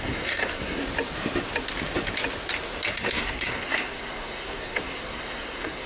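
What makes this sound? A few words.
screwdriver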